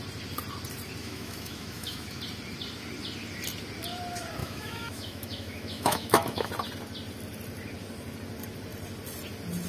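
Star fruit being sliced on a boti blade and the slices set into a steel bowl. There are light cutting clicks, then a cluster of sharp clinks and clatter about six seconds in, over a steady background hiss with faint chirps.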